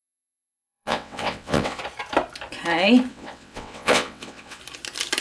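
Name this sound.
paper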